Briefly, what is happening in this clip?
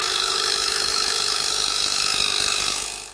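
A round tungsten carbide cutter on a Robert Sorby TurnMaster tool cutting a bowl blank spinning on a wood lathe, a steady rasping scrape as waste wood is turned off to form the bowl's outside.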